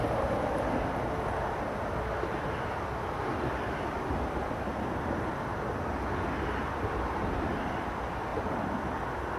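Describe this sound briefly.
Steady rumble of road traffic from a busy bridge.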